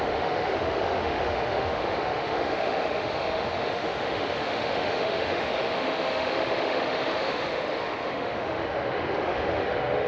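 Jet airliner engines running, a steady rushing noise with faint whining tones that come and go.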